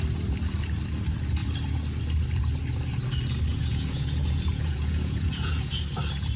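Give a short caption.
Water dripping and trickling from a wet baby monkey into a plastic basin of water as it is washed by hand, over a steady low rumble.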